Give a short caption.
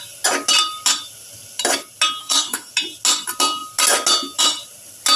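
A spatula knocking and scraping against a metal pan while stirring sliced onions sautéing in oil.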